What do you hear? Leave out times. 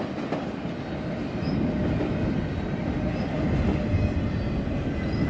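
Freight train cars rolling past: a steady loud rumble of steel wheels on the rails, with a faint high wheel squeal over it.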